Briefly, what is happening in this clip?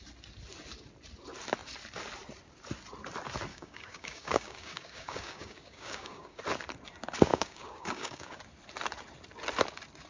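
Footsteps crunching through dry leaf litter and twigs on a forest floor at a walking pace, as a continuous run of irregular crackles with a few sharper snaps.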